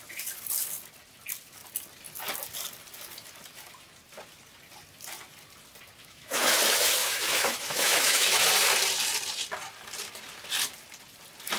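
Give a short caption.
Dry leaf thatch rustling and crackling as bundles are handled and laid onto a wooden roof frame, with scattered small clicks.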